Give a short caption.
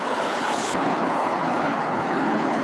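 Buses and cars passing close on a city street: a steady loud rush of engine and tyre noise.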